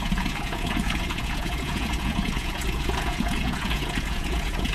yokohama, drain and waste water at the street
A hidden drain close to the walking path of the street. First a continous flow of waste water then a sudden bigger wave.
international city scapes - social ambiences and topographic field recordings
29 June 2011